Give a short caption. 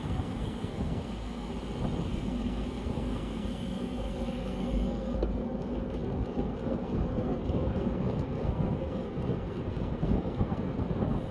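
Wind buffeting an on-bike camera's microphone, with the hum of bicycle tyres and drivetrain at racing speed in a road race.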